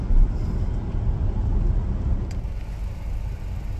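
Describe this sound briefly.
Low, steady road rumble inside a moving car's cabin.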